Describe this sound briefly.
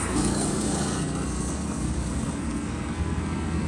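Racing go-karts with Predator single-cylinder four-stroke engines running at speed. The engine note swells and fades again and again as karts pass close by.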